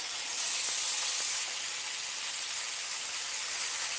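Redfish fillets pan-searing in hot canola oil in a skillet, sizzling steadily.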